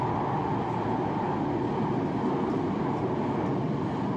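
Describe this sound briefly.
Manchester Metrolink tram at speed, heard from inside the passenger car: steady rumbling and rolling of steel wheels on rail.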